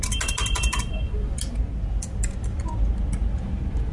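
Typing on a computer keyboard: a quick run of key clicks in the first second, then a few scattered, fainter keystrokes.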